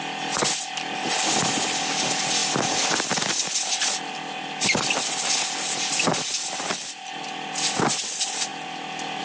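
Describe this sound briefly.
A screwdriver scraping caked grime off small chainsaw engine parts on an aluminium tray: repeated short scraping strokes, with sharp metallic clinks of the tool and parts against the tray.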